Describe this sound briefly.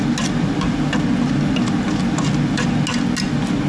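Water poured from a cup into a stainless-steel electric pressure cooker pot of rice and vegetables.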